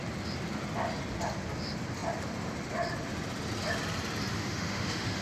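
A dog barking in short, repeated barks, about one every half second to second, over a steady low background rumble.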